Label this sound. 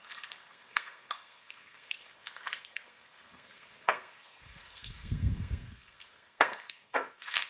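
snack bag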